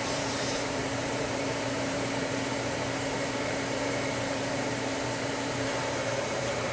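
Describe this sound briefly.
Citizen M20 Type III CNC Swiss-type lathe running: a steady mechanical hum and whine with a few constant tones over a hiss.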